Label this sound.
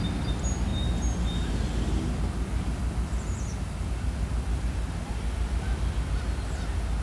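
diesel locomotive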